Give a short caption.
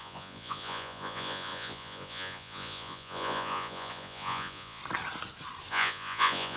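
Micro exotic bully dogs playing and tussling in and around a wire pen.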